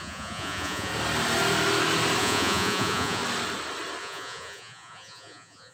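A motor vehicle passing by, its engine and tyre noise building to a peak about two seconds in and then fading away by about five seconds.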